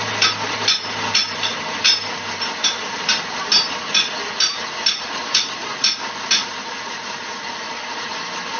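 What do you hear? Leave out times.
Metal lathe running while the tool in its toolpost cuts the face of a spinning steel hydraulic-cylinder coupling plate: a steady cutting hiss with a faint thin whine.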